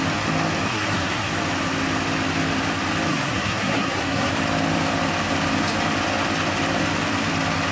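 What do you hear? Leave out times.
Steady low hum with an even hiss underneath, unchanging throughout: room background noise.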